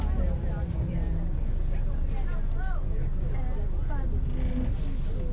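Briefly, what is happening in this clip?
Steady low rumble of a moving coach's engine and road noise heard inside the cabin, with passengers' indistinct voices talking over it.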